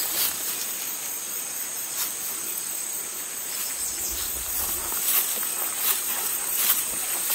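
Steady, high-pitched chorus of insects in forest undergrowth, with faint footsteps and rustling of grass and leaves from someone walking through dense brush, a few steps more audible in the second half.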